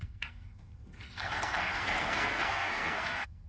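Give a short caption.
Snooker balls clicking: the cue tip striking the cue ball and a ball-on-ball contact.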